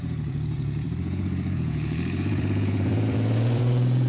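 Challenger 2 tank's V12 diesel engine running as the tank drives closer, growing louder with its engine note rising slightly until about four seconds in.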